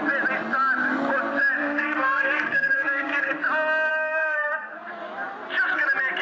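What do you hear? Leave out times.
Autograss race cars' engines revving hard, their pitch rising and falling with gear changes as the pack races round a dirt track.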